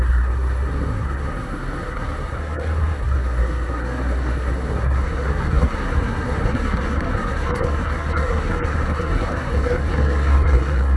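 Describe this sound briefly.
Engine of a small open vehicle running steadily as it drives along a road, heard from on board, with wind buffeting the microphone in gusts.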